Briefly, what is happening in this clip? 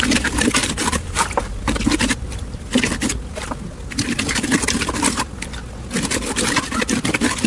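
Trowel scraping and patting wet concrete in a plastic garden-path mould, in irregular strokes, as the surface is smoothed and the stone joints are drawn in.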